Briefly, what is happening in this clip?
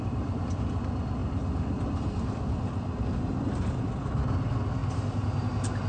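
Scania R500 V8 diesel engine with loud pipes, heard from inside the cab while driving.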